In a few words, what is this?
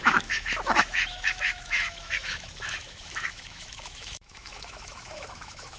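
duck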